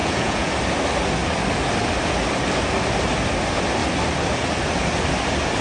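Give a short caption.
A small river swollen by heavy rain, running fast and pouring over a low step in its concrete channel.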